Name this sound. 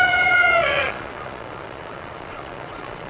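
train horn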